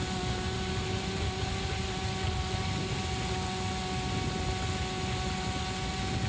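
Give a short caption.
Remote-control boat's motor running at speed, heard from on board over rushing water.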